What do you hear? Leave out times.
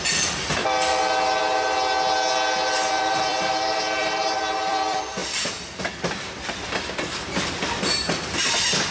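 CSX GP40-2 diesel locomotive passing close by, blowing its multi-note horn.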